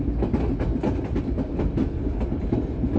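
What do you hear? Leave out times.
Railroad car of the White Pass railway rolling along the track, heard from its open end platform: a loud, steady rumble of wheels on rail with many small clicks and knocks.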